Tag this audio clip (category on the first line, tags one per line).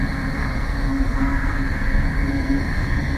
Soundscapes > Nature
natural-soundscape
Dendrophone
data-to-sound
alice-holt-forest
weather-data
field-recording
sound-installation
artistic-intervention
modified-soundscape
soundscape
phenological-recording
raspberry-pi
nature